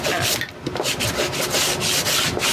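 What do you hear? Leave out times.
Sanding block rubbed quickly over a painted chipboard box lid, a fast run of rasping strokes with two short pauses. It is sanding back dried antiquing cream so the brush strokes show through.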